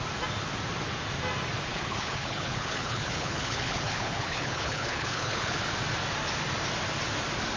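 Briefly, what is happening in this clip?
Dense city street traffic of motor scooters and cars passing, a steady wash of small engines and road noise. Horns toot briefly now and then.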